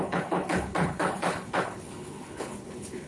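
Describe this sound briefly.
Chalk writing on a blackboard: quick runs of sharp taps and short scratches as the strokes go down, with brief pauses between the runs.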